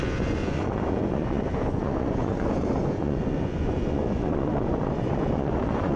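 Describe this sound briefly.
Wind rushing over a helmet-mounted camera's microphone mixed with a KTM Duke motorcycle's engine at road speed.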